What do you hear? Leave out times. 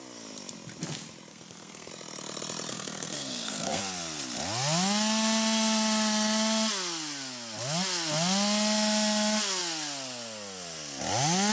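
Stihl MS 250 two-stroke chainsaw cutting into the base of a sengon trunk.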